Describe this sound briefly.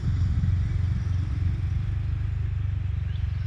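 An engine idling steadily.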